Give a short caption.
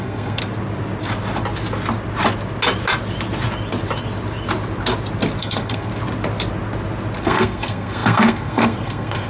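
Scattered small clicks and clinks of hands and tools working under the hood, unplugging vacuum lines and a wiring-harness connector from a valve on the upper intake manifold.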